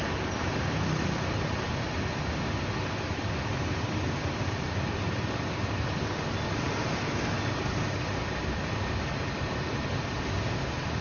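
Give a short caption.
Steady rumble of motor vehicles, the noise of idling buses and road traffic, holding at an even level throughout.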